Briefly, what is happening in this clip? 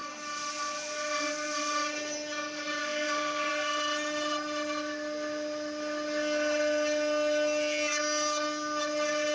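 Multi-head 4-axis CNC wood router, its spindles whining at speed as the bits carve the wooden legs.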